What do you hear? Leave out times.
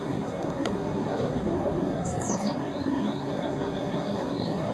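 Bird calls.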